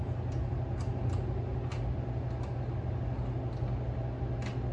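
Small, irregular metallic clicks of washers and a nut being fitted by hand onto a regulator mounting bolt, over a steady low hum.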